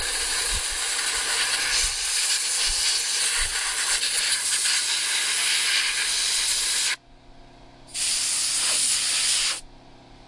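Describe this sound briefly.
Compressed-air blow gun hissing as it blows out a mower engine's air-filter housing.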